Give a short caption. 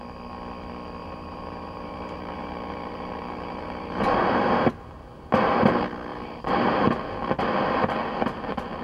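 A 1966 Sylvania tube colour television's speaker gives off a steady hiss and hum that slowly grows louder.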